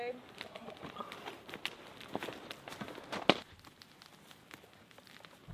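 Light scattered knocks and rustles of wood chunks and bark being picked up and dropped on sawdust-covered ground, the sharpest knock a little past halfway.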